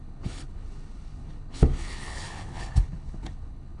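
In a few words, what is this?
plastic wrap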